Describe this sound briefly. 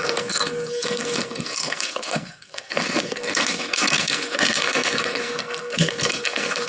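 Crinkly metallised Pola Snack packet rustling and crackling as it is squeezed and tipped up to the mouth.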